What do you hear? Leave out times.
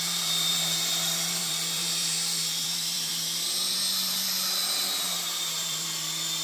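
Mini RC helicopter in flight: a high electric-motor whine over a steady rotor hum, shifting in pitch briefly a few times.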